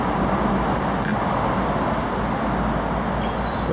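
Steady outdoor background noise, with one short click a little over a second in.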